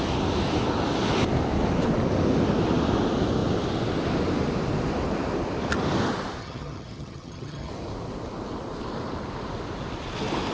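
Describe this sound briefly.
Ocean surf breaking and washing up the beach.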